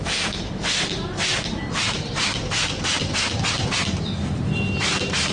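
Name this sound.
head massage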